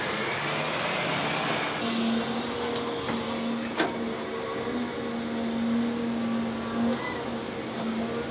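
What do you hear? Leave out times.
Heavy diesel earthmoving machinery running steadily: a Cat articulated dump truck and a Cat hydraulic excavator working as dirt is loaded.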